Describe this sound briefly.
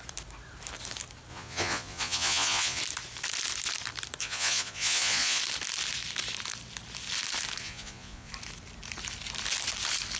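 Clear plastic packaging crinkling in irregular bursts as a diamond painting kit's cellophane-wrapped canvas and strip of sealed bead packets are handled.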